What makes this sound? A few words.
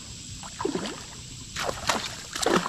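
fish splash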